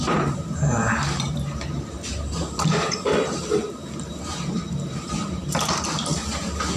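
Whole green chilies being handled and pressed into a glass chopper bowl, with light rustling and clinks against the glass and a sharper knock about two and a half seconds in.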